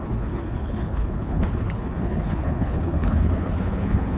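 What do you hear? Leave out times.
A moving car's engine and road noise heard from inside the cabin: a steady low rumble that grows gradually louder.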